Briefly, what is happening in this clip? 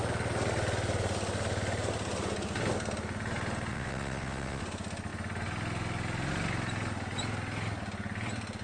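Bashan 250 quad's engine running.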